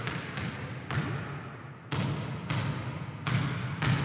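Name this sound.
basketball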